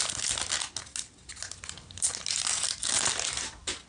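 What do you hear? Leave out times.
Plastic booster pack wrapper crinkling as it is torn open and handled.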